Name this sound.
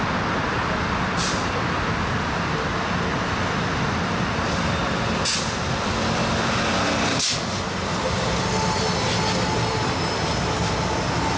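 light-rail train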